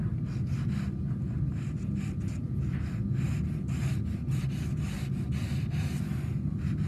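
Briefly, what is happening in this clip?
Sienna Conté pencil sketching on paper: light scratchy strokes in irregular runs, over a steady low hum.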